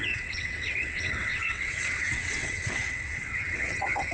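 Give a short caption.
Birds calling.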